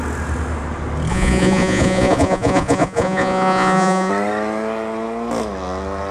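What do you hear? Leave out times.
Tuned Škoda Octavia vRS 245's turbocharged 2.0 TSI four-cylinder, with an axle-back Remus exhaust, accelerating hard.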